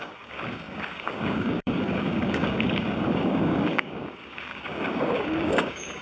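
Wind rushing over a helmet-mounted camera's microphone while a mountain bike rolls fast over gravel, the rush swelling and easing with the ride, with a few sharp clicks and rattles from the bike. The sound cuts out for an instant about one and a half seconds in.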